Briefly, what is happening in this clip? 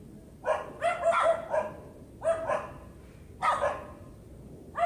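A dog barking over and over in quick runs of sharp barks, with short pauses between the runs: the persistent nuisance barking that a neighbour complains of.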